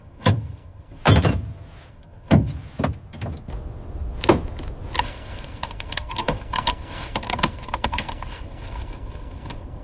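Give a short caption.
Clatter of hand tools on metal parts: a string of irregular knocks, clunks and clicks.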